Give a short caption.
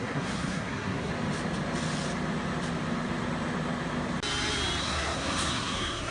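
Diesel engine of a fire department aerial ladder truck running steadily with a low hum.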